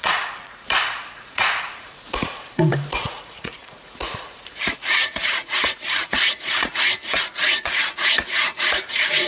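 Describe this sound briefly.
A hatchet strikes a wooden pole in a series of sharp, evenly spaced blows.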